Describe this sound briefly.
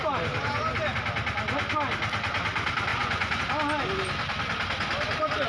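A truck's diesel engine idling steadily close by, under the chatter of a crowd of men.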